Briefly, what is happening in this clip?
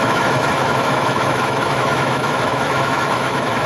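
Metal lathe running with a steady hum and whine while a carbide tool takes facing cuts on a spinning nylon bar.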